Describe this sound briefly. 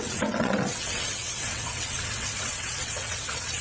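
Kitchen faucet running into a plastic bowl of water in a stainless steel sink as fish and limes are rinsed by hand.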